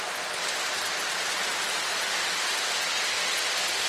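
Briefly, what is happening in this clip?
Freight train cars rolling past on the rails: a steady rolling rush with a faint hum running through it.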